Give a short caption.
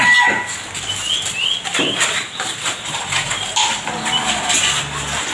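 Metal scrapers scraping and tapping on cement flower pots.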